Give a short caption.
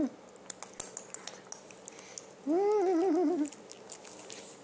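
Puppy whining in three warbling, wavering calls during rough play.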